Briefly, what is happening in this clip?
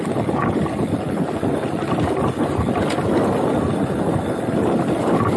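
Wind rushing over the chest-mounted action camera's microphone as a Sunpeed Spark trail/enduro mountain bike rides fast over a rough dirt trail, with the rumble of knobby tyres on dirt and stones and frequent small knocks and rattles from the bike.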